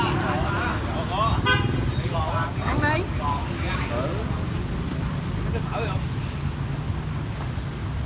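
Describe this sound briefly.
Steady street traffic noise of passing motorbikes and cars, a constant low rumble with an occasional horn toot, and people talking in the background.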